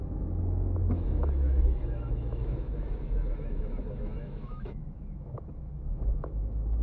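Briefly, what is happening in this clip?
Car driving in slow city traffic, heard from inside the cabin: a steady low engine and tyre rumble.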